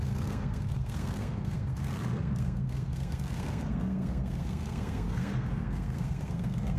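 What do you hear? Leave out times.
V8 engine of an LS-swapped Chevy S10 running steadily at low revs, heard from inside the cab while the truck creeps through a concrete tunnel.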